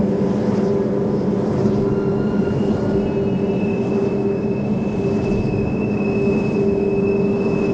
Bouin, France - rotating motor Wind turbine
Une Eolienne change d'axe, présence de grillons.
The wind turbine was about to change its axis.
Crickets at the end.
/Oktava mk012 ORTF & SD mixpre & Zoom h4n
19 July 2016, 14:20